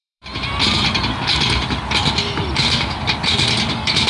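Playground equipment springs creaking in a steady rhythm, a short metallic squeak about every two-thirds of a second, beginning about half a second in.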